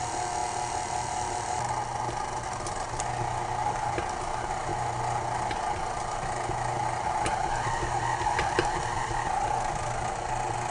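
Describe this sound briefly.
KitchenAid stand mixer switching on and running steadily on low speed, its paddle beating the flour and cocoa into thick cookie dough.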